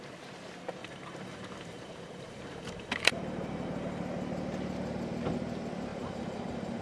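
Off-road vehicle's engine running steadily on a rocky mountain trail. A sharp click comes about three seconds in, after which the engine hum is louder.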